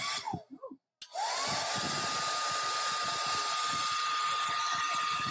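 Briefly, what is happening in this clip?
Hair dryer blowing over a wet acrylic pour painting. It runs up briefly and stops.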